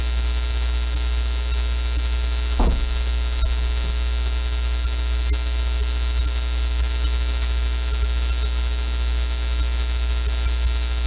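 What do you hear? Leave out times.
Steady low electrical mains hum.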